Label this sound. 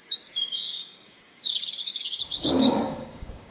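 tiger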